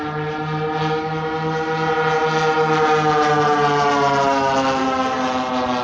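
Twin DLE 35RA single-cylinder two-stroke gasoline engines of a large-scale radio-controlled F7F Tigercat running steadily in a flyby. The drone grows louder toward a peak about two and a half to three and a half seconds in, and its pitch drops as the plane passes and moves away.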